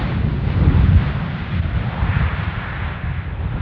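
A jet aircraft passing close by: loud, steady engine noise with a heavy, rough low rumble.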